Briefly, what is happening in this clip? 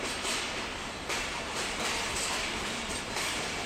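Pakistan Railways passenger coaches of an arriving express train rolling past along the platform: a steady rumble with wheels clacking over the rail joints.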